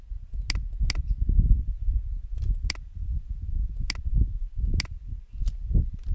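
Computer mouse clicking: about eight sharp single clicks spaced irregularly, with a few fainter ones near the end, over a low uneven rumble.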